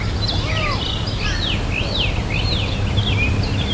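Birds chirping and calling, with several quick falling whistles about one and a half seconds in, over a steady low background rumble.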